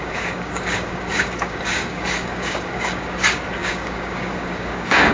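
Plastic spice shaker shaken over raw ribs, the seasoning rattling out in a series of quick shakes, with one sharper, louder knock about five seconds in. A faint steady hum lies underneath.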